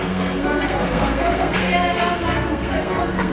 Berlin, Kotti, Bodegga di Gelato - the city, the country & me: in front of bottega del gelato
guests of the bottega ordering ice cream, passers-by
the city, the country & me: august 27, 2012